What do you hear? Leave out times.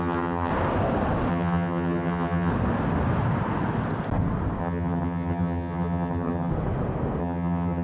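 Rolls-Royce Trent 700 jet engines of an Air Transat Airbus A330-200 at takeoff power, a steady roar as the airliner climbs away.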